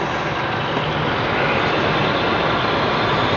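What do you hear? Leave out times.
Big decorated trucks driving in slowly, their diesel engines running.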